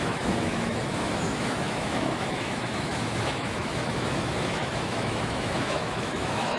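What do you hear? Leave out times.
Steady hiss and hum of a car assembly plant floor, constant throughout, with faint short machine tones in the mix.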